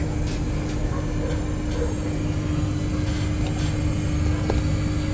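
Samsung ecobubble 8 kg front-loading washing machine running its wash cycle: a steady low rumble with a constant hum from the machine.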